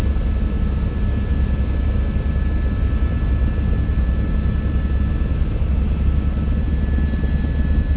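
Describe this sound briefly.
Helicopter in flight: a steady low rotor and engine drone with a faint, steady high whine above it.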